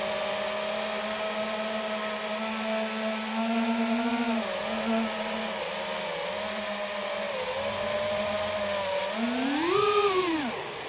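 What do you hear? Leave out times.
FPV quadcopter's brushless motors and propellers whining, recorded by its onboard camera, the pitch rising and falling with the throttle.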